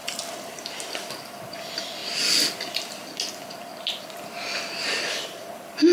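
Close-up eating sounds: soft chewing and mouth noises with small clicks, over a faint steady hum. Near the end a short, loud vocal sound falling in pitch.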